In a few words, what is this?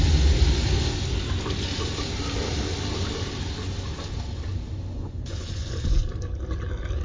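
water tap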